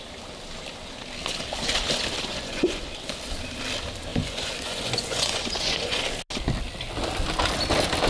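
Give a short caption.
Cross-country mountain bikes passing on a forest dirt trail: knobby tyres crunching over dirt, roots and mud.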